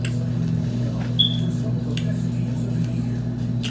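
Wet mouth clicks and smacks of someone sucking and eating a juicy mango, with one short high squeak about one and a half seconds in, over a steady low hum.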